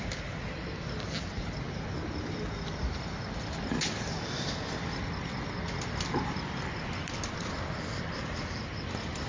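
Domestic pigeons in a rooftop loft cooing faintly over a steady low background hum, with a few sharp clicks, the loudest about halfway through.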